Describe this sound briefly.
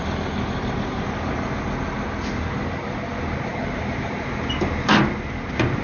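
Idling engine of a Ford CF8000 paint-stripe truck, a steady running noise.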